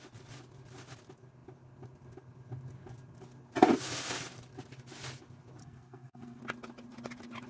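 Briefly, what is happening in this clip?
Overripe saba bananas being mashed with a fork in a bowl: many small clicks and taps of the fork against the bowl.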